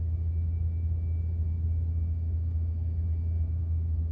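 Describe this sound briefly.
Steady loud cabin drone of a jet airliner in flight, from engine and airflow noise.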